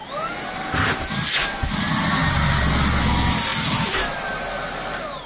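Numatic NBV190NX battery-powered Henry vacuum cleaner switched on: the motor spins up with a rising whine, runs steadily, then is switched off and winds down with a falling whine near the end. A few sharp knocks can be heard as the machine is handled.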